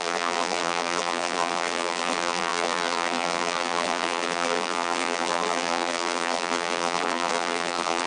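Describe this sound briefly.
Waterfall cascading and splashing over rocks: a steady rush of water, mostly high with little deep rumble.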